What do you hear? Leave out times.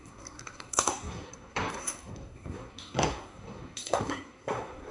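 Boiled crawfish shells cracking and being peeled apart by hand, with close-up eating mouth sounds. Irregular crackles and clicks.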